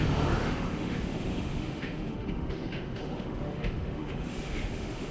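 Wind rushing over the microphone of a camera riding on a moving bicycle, a steady low rumble, with scattered light ticks.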